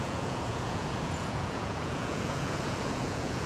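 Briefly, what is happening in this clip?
Steady rush of water pouring over a dam spillway, an even, unbroken roar of falling water.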